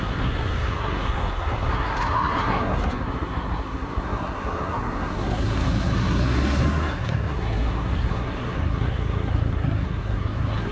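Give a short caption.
Honda Super Cub C125's single-cylinder four-stroke engine and exhaust running while riding, with road noise.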